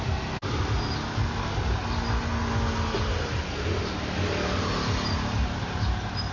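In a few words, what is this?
road traffic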